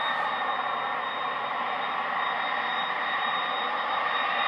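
Twin jet engines of an Airbus A320-family airliner running on the runway: a steady rushing noise with a constant high whine, growing slightly louder near the end.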